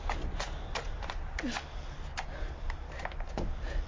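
Irregular sharp knocks and clicks, about a dozen, over a steady low rumble, as a person in a padded costume strains and bumps against a metal-barred front door; a short falling grunt comes about one and a half seconds in.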